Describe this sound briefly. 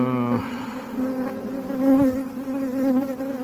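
A swarm of honeybees buzzing steadily, many bees together, as they cluster and crawl on the ground around their dead queen.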